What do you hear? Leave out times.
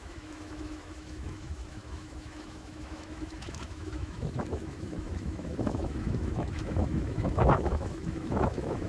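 Wind buffeting the microphone on a moving e-bike, over a constant low rumble from the ride and a faint steady hum that comes and goes.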